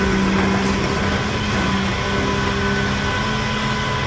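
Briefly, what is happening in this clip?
Demolition excavator's diesel engine and hydraulics running steadily, a constant hum with a steady whine, as its crusher jaws work the concrete of the building, with a few faint knocks of breaking concrete.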